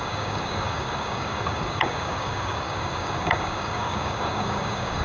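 Steady chorus of field insects trilling, with high steady tones, broken by two sharp clicks about a second and a half apart near the middle; some low rustling builds near the end.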